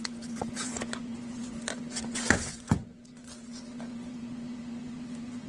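Small cardboard box of .22 LR cartridges being worked out of its carton and handled: light scraping and small clicks, with two sharper knocks a little over two seconds in, over a steady low hum.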